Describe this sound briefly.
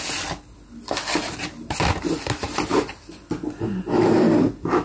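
Knife cutting mozzarella into cubes on a plastic cutting board: irregular soft knocks and taps of the blade against the board.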